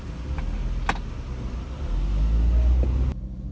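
Car pulling away and accelerating, heard from inside the cabin: a low engine rumble builds over about three seconds, with one sharp click about half a second in. Near the end it cuts abruptly to a quieter, steady cabin drone of the car cruising.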